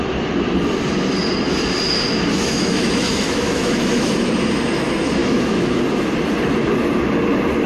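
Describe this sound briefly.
Seoul subway Line 7 train running along the platform behind the screen doors: steady rumble of wheels on rail with an electric motor whine that shifts in pitch and a thin wheel squeal, growing gradually louder.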